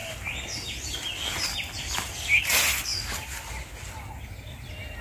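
Outdoor birds chirping in short scattered calls over a steady low rumble, with one brief burst of noise a little past the middle.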